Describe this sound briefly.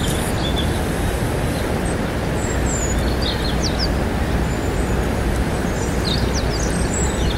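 A river flowing steadily over a stony bed, an even wash of water sound, with small birds chirping briefly now and then.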